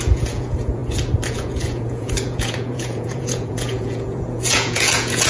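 Deck of tarot cards being shuffled by hand: scattered soft card clicks, then a quick run of snapping card sounds near the end.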